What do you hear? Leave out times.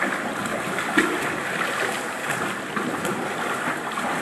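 Pool water splashing from a swimmer's front crawl: a continuous churning wash with frequent irregular slaps as the arms enter the water and the legs kick.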